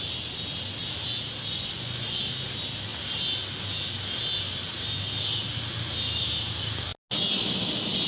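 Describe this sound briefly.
Dense chorus of swamp insects.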